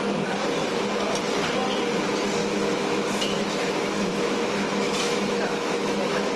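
A loud, steady mechanical hum with a rushing noise over it, unchanging throughout, with a few faint clicks.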